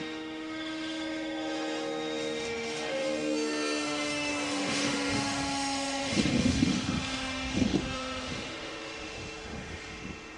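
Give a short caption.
Fuel-burning engine and propeller of a radio-controlled PC-21 scale model plane droning as it flies past.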